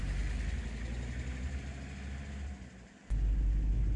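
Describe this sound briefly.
Volkswagen T4 van driving: engine and road noise, first in short cuts as it goes by.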